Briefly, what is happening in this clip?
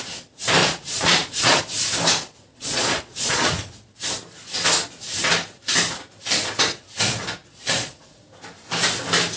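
Book pages being leafed through.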